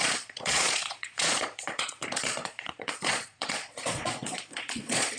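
Crinkling and crackling of a squishy toy's thin plastic bag, in quick irregular bursts as the bagged squishy is squeezed and handled.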